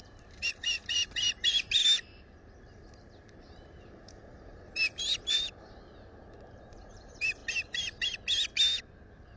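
Osprey calling: three runs of short, sharp whistled chirps, about six notes, then three, then six, growing louder within each run.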